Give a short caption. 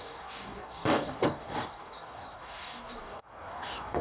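Irregular wooden knocks and scraping as a wooden stick and a heavy iron hammer head are worked against each other on a wooden workbench, to get the broken handle stub out of the head.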